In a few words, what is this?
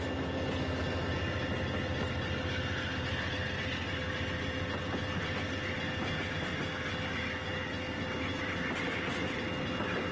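train horn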